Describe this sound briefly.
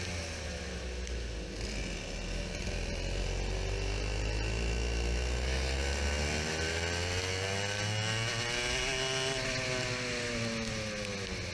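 Two-stroke 100cc TKM BT82 kart engine racing on track.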